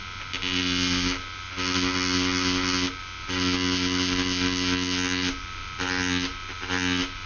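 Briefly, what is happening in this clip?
Pen-style cartridge tattoo machine at 7 volts with a medium beveler tip, its needle hammering leather to bevel a carved line.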